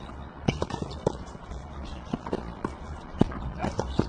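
Footsteps and shoe scuffs on a hard tennis court: a dozen or so light, irregular taps as a player walks and shuffles into position.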